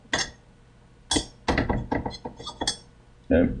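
A quick run of light metallic clinks and rattles, with a single click just before: small engine parts, the valves and cylinder head, being handled and set down on a workbench.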